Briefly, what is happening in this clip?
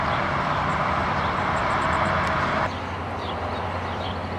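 Steady outdoor evening ambience: a wash of noise with a low hum, like distant traffic, and faint small chirps throughout.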